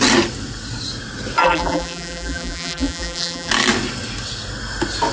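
A hand sweeping diced onion across a plastic chopping board: a few brief scrapes and one sharp click, with quiet rubbing between them.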